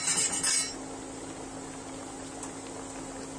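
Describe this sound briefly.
Urad dal vadas deep-frying in hot oil in a metal kadai, a steady sizzle.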